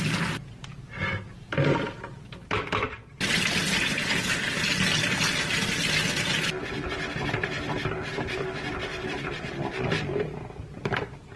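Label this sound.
tap water, knife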